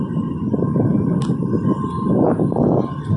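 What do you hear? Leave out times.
Wind buffeting the microphone in uneven gusts while hanging from a parasail high above the sea, with a faint steady tone above the rush.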